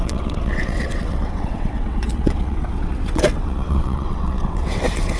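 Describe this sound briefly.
Small river boat's engine running steadily at low speed, an even low rumble, with a few sharp clicks as the fishing rod and reel are handled.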